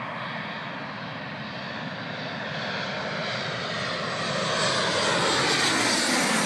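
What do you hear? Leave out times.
Boeing 737 jet airliner on final approach, its CFM56 turbofans growing steadily louder as it comes in low.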